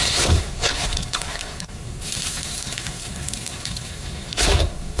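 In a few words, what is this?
slime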